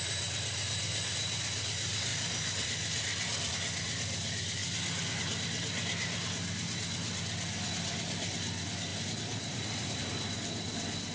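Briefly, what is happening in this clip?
Long freight train of loaded hopper wagons rolling past, with the deep steady running of a mid-train diesel-electric locomotive and the rumble of wheels on rail. A thin high wheel squeal rings over it, typical of steel wheels grinding through a curve.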